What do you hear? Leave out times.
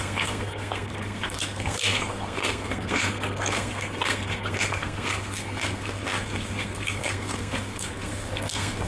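Close-miked eating of rice and mutton chana masala by hand: irregular chewing and crunching with many small mouth clicks, and fingers mixing the rice and curry on the plate.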